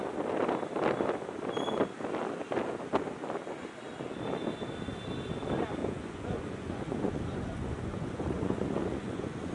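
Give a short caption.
Outdoor street ambience: wind buffeting the handheld camera's microphone over traffic and indistinct voices.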